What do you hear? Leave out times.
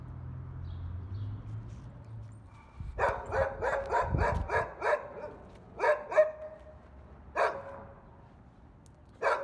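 A dog barking in sharp repeated barks.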